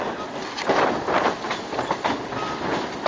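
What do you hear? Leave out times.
Train rolling along the track, heard from aboard: the wheels clatter over the rails in irregular clicks and knocks over a steady rushing ride noise.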